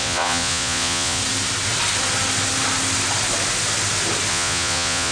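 Model train running along its track: a steady rushing hiss, with a single sharp click about half a second in.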